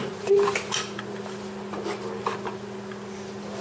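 Small plastic and metal cable connectors being handled and pushed together: a sharp click about half a second in, another just before a second, then lighter rattles and taps. A steady low hum runs underneath.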